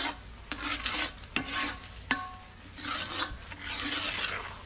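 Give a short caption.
A spoon scraping round the bottom of a pot, stirring thick milk-and-sugar pera as it cooks down.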